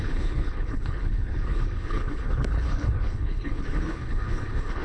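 Motorcycle riding along, its engine and road noise a loud, steady low rumble, with a single brief click about two and a half seconds in.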